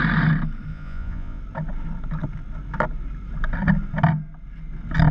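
Motorcycle engine idling, then switched off about half a second in; after it cuts out, only scattered knocks and clicks, with a louder clunk near the end.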